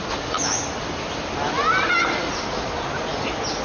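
Outdoor ambience with scattered bird chirps: a sharp high chirp about half a second in, a short rising call about two seconds in, and faint high chirps near the end.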